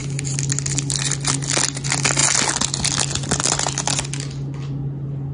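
Foil wrapper of a Topps Chrome baseball card pack crinkling and tearing as it is ripped open and the cards are pulled out. The crinkling stops about four seconds in.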